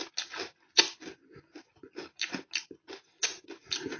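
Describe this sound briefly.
A crinkle-cut potato crisp being bitten and chewed.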